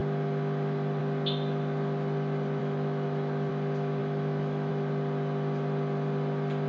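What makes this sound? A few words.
mains hum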